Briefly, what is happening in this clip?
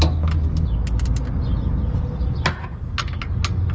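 Hand tools and metal parts clinking and knocking while working on a car's engine mounts: scattered sharp clicks and clanks at irregular intervals, over a steady low hum.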